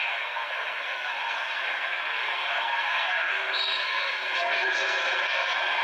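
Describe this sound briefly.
Basketball broadcast playing through a television's speaker: arena noise and voices, with no clear words.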